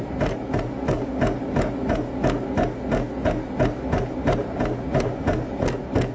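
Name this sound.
speed bag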